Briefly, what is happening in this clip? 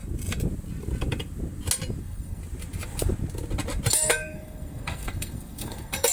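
Steel tyre levers clanking and scraping against a steel tractor wheel rim as the tyre bead is levered over it: a series of sharp metallic clinks.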